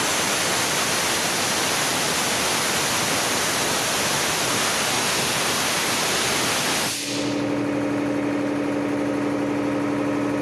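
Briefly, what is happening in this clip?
Maruti 7.5 HP two-cylinder air compressor on a 500-litre tank.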